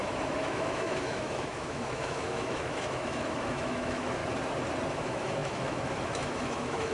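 Steady running noise of a moving vehicle: a rumble with a faint hum, and one sharp click near the end.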